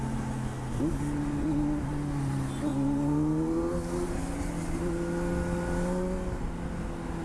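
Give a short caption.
Kawasaki Z900's inline-four engine heard from the rider's seat at speed, its note rising under throttle and dropping back several times as the rider shifts and rolls off, over a steady rush of wind noise.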